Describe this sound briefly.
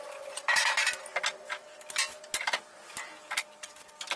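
Long-handled garden tools (shovels, a snow shovel and rakes) knocking and clattering as they are set one after another onto wooden wall brackets: a long run of irregular knocks and clicks.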